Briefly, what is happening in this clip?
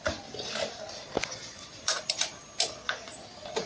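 Irregular light clicks and taps of hands and small metal parts and fittings being handled while working the carburettor loose on a Hero Splendor motorcycle.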